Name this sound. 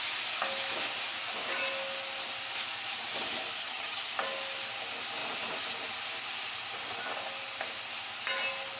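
frying food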